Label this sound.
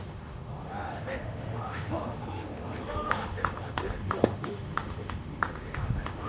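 cricket bat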